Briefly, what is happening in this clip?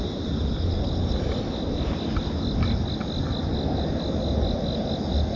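Outdoor ambience: a steady low rumble with a steady high-pitched insect drone over it, and a few faint short chirps.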